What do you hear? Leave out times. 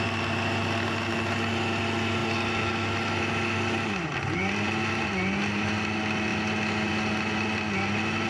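Philips electric mixer grinder with a steel jar blending mango, milk and ice cubes: the motor runs steadily at high speed, its pitch briefly sagging a few times under the load.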